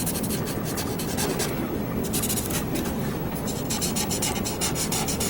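Grayscale felt-tip marker rubbing across drawing paper in a run of quick, short strokes.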